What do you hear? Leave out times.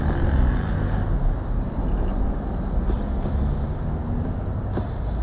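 Motorcycle electric starter pressed: a steady low mechanical whirr, without the engine catching. The fault is a seized starter pinion gear.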